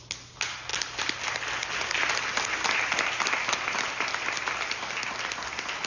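Audience applauding: clapping breaks out a moment in and builds quickly to a steady round of applause.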